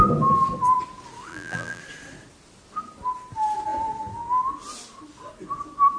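A man whistling an idle, wandering tune: one thin note that slides up and down, with a short pause about two and a half seconds in.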